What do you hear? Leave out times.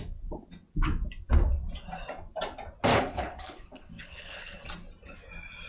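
A trading-card box and its wrapping being handled and opened by hand.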